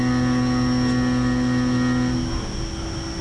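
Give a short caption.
Haas VF-4 CNC milling machine cutting a metal plate dry with an end mill, without coolant: a loud, steady pitched hum with overtones.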